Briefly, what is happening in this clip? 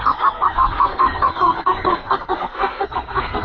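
A flock of wild partridges calling to a tethered decoy partridge.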